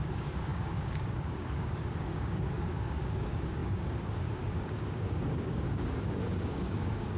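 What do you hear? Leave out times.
Steady low rumble of road traffic on the suspension bridge's deck, mixed with wind.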